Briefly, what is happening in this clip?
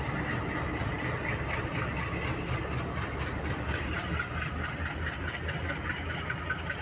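Indian Railways diesel locomotive engines running loud and steady as the locomotives roll slowly past.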